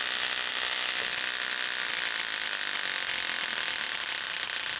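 Solenoid graver handpiece buzzing as its solenoid hammers rapidly under pedal control at up to 50 pulses a second, while the pulse frequency is turned down in real time.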